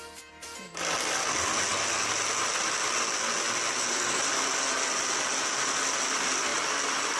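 Countertop blender motor switching on and running steadily at full speed, blending peach pieces, sugar and water into juice. It starts suddenly about a second in and is loud and even throughout.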